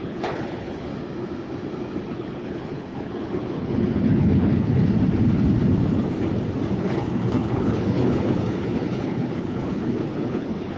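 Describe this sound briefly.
Freight train of tank wagons rolling past close by: a steady rumble of wheels on the rails.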